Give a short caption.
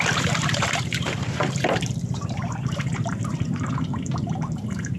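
Pond water splashing and trickling as hand scoop nets are dipped and lifted, water draining through the mesh.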